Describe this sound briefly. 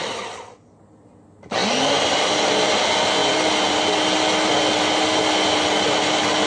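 Ninja Ultra Prep food processor motor running in pulses, mixing cookie dough.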